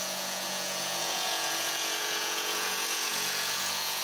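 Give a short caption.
DeWalt DCS335 cordless barrel-grip jigsaw with a scrolling blade cutting a curve in plywood, running steadily.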